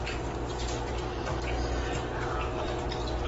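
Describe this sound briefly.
People eating at the table: chewing, lip smacks and small clicks of food and utensils on dishes, scattered and irregular, over a faint steady hum.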